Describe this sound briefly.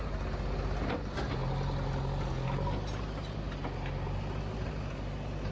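Diesel engines of a JCB 3DX backhoe loader and a farm tractor running steadily close by, with a couple of sharp knocks.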